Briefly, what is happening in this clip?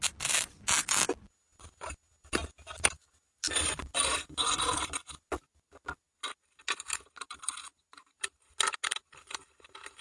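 Short edited bursts of metalwork sound.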